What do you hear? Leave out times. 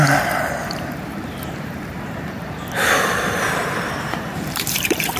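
Kayak paddling on calm river water: paddle strokes swishing and water trickling and dripping, with scattered sharp clicks and knocks.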